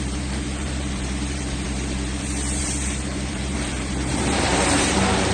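Steady machine drone with a low hum, growing louder and fuller about four seconds in.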